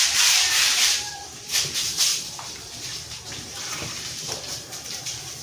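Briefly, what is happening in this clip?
Stiff stick broom scrubbing across a wet tiled floor.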